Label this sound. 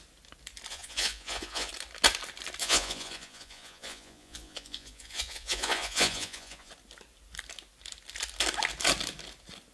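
card pack wrapper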